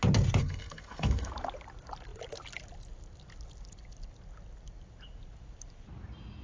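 Canoe paddle with a plastic blade pulling through calm water: two loud splashes about a second apart, then water dripping and trickling off the lifted blade and fading away.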